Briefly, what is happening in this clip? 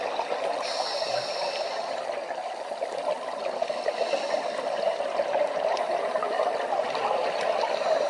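Steady underwater rushing and gurgling picked up by a camera below the surface, with short higher hissing spells coming and going.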